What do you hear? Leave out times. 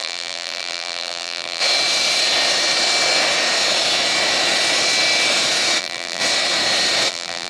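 Airbus A330-200 airliner's twin jet engines running steadily: a loud rush of jet noise with high whining tones on top.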